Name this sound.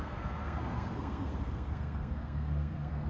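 traffic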